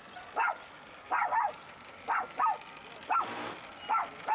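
Dog barking repeatedly in short, sharp barks, about eight of them, several coming in quick pairs.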